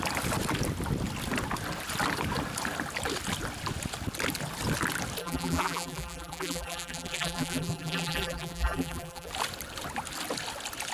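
Wind buffeting the microphone in a steady low rumble, over choppy river water splashing irregularly against a kayak.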